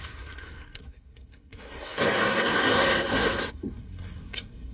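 A drink sucked up through a straw from a fountain cup: one noisy sip lasting about a second and a half, a little past the middle, with a few faint clicks around it.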